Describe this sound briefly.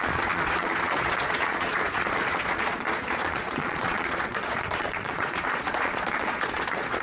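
Audience applause.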